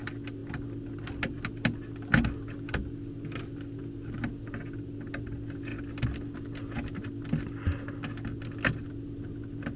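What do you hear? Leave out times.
Irregular small clicks and taps of low-voltage thermostat wires being handled and fitted into the terminal strip of a Honeywell HZ322 zone control board, over a steady low hum.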